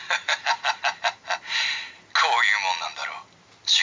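A Kamen Rider Ouja voice clip played through the small speaker of the CSM V Buckle toy belt. It has a quick run of about eight sharp clicks, a short hiss, a brief burst of voice with no clear words, and a loud sharp hit near the end.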